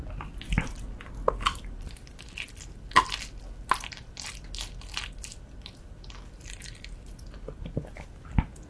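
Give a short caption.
Close-miked eating sounds of raw whitebait (silchi-hoe) with seasoned vegetable salad.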